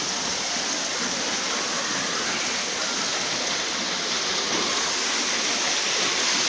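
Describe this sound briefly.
Water spraying from a garden hose onto grass and paving: a steady hiss.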